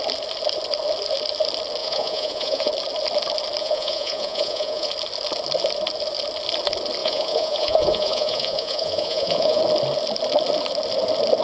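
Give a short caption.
Muffled underwater water noise picked up by a camera held underwater.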